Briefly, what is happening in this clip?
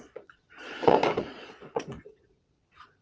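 Breath-like exhales close to the microphone.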